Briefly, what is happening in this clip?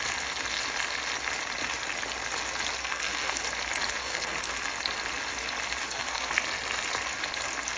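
Marinated whole chicken sizzling steadily as it fries in a little oil in a stainless-steel pan over medium heat, with a few faint taps.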